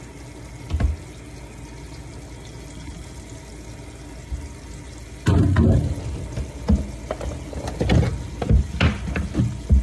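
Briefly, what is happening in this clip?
Kitchen utensil sounds over a faint steady hiss.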